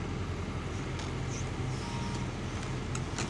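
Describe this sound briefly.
Heavy diesel engine idling steadily, a low, even rumble with no change in speed.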